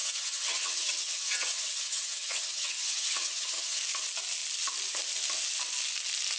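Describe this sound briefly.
Shallots, garlic and curry leaves frying in hot oil in a stainless steel pot, a steady sizzle, with a spatula stirring and scraping against the pot now and then.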